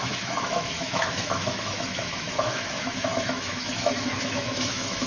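Kitchen tap running steadily into a stainless steel sink while hands are washed under it.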